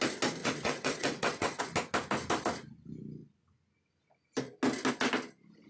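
Claw hammer tapping rapidly on a wooden furniture frame, about six blows a second for roughly three seconds, then after a pause a second short run of about five blows.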